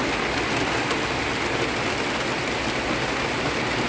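Heavy rain falling steadily: an even, unbroken hiss with faint scattered drop ticks.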